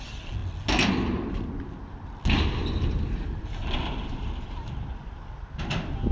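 BMX bike tyres rolling over a skatepark's concrete and ramps with a steady low rumble, broken by three sharp knocks as the wheels hit the ramps, the loudest about two seconds in.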